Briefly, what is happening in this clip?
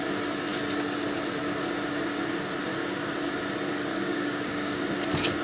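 Steady mechanical hum with a low tone.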